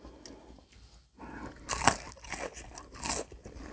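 Crunching bites into crispy battered fried squid (calamares), the first loud crunch about one and a half seconds in and a second one about a second later, with chewing between.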